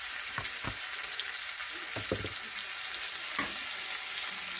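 Thinly sliced ribeye steak sizzling in hot oil in a frying pan on medium-high heat, a steady high hiss. A few short taps and scrapes of a spatula and fork against the pan as the slices are pulled apart.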